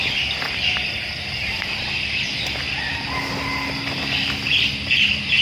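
Night insect chorus: a steady high-pitched trilling of crickets and other insects, with a few small clicks, and several louder chirping bursts near the end.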